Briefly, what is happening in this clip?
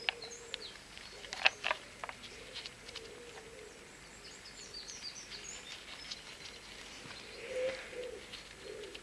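Birds chirping and cooing in the background, with a few light clicks and taps as a steel bolt is handled and threaded by hand into a forklift battery cell's terminal.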